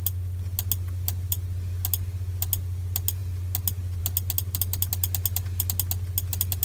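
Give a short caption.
A steady low hum with a fast run of faint ticks over it.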